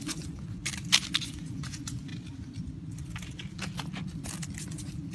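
Puppies' feet and claws pattering and scuffing on asphalt scattered with dry leaves: irregular light clicks and crunches, with one sharper click about a second in.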